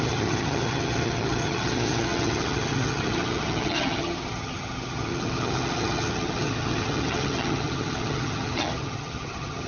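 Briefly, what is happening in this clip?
Tata Hitachi EX70 excavator's diesel engine running steadily as it digs, with a few sharp clanks of the steel bucket striking stones.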